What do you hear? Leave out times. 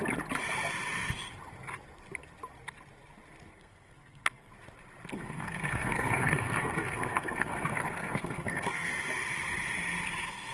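A scuba diver breathing through a regulator.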